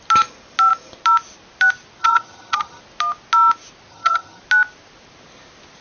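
Touch-tone keypad beeps from an iPod Touch dialler app as a phone number is keyed in. There are ten short two-tone beeps at about two a second, and they stop about four and a half seconds in.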